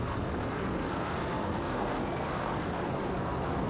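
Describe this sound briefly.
Steady rush of wind on the microphone and traffic noise while riding.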